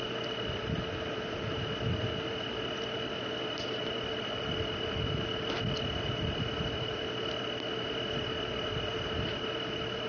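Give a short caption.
Night chorus of insects and frogs: a steady high insect trill over a lower steady drone, with scattered short low croaks.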